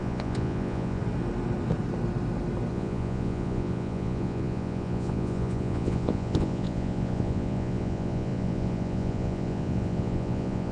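Steady low mechanical hum with a faint held tone through it. A few light clicks come about half a second in and again around six and a half seconds.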